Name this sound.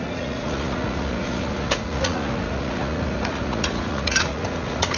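wok utensils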